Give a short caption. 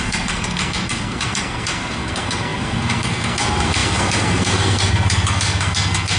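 Mahindra 585 DI tractor's diesel engine running with a low hum and many sharp, irregular clicks on top.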